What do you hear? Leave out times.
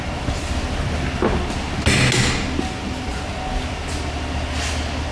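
Steady low hum of the pickup's 5.3-litre V8 idling, heard from inside the cab.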